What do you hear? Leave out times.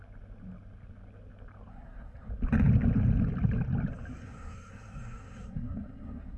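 Scuba diver breathing through a regulator underwater.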